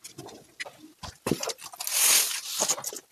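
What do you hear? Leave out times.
Dry paddy grain rustling and crackling as it is scooped and poured, with the crinkle of a plastic tarpaulin and knocks of woven bamboo baskets being handled. The sound is irregular.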